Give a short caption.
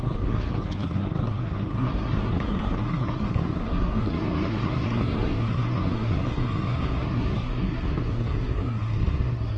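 A vehicle engine running steadily under way, with constant rushing road and wind noise. The engine's pitch dips a few times.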